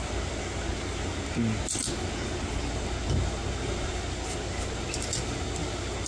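Steel nail nipper snipping dry skin and nail at the edge of an ingrown toenail: two sharp metallic clicks about one and a half seconds in and a few fainter clicks later, over a steady low background rumble.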